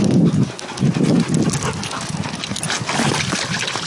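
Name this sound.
dog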